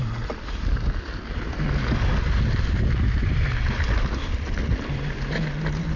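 Mountain bike rolling down a dirt and gravel trail: wind buffeting the helmet-mounted microphone over the crunch of tyres on loose dirt. A low buzzing hum comes and goes in stretches.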